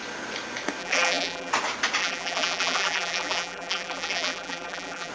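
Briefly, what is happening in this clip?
Computer keyboard being typed on.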